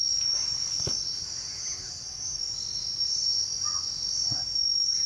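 Crickets chirring in a steady, high-pitched chorus, with one faint click about half a second in.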